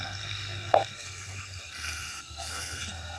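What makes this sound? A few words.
click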